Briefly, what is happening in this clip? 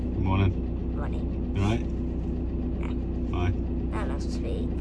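VW Crafter van's diesel engine idling steadily, heard from inside the cab.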